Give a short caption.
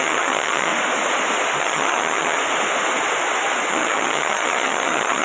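Flash flood of muddy brown water rushing down a street: a steady, unbroken rush of water.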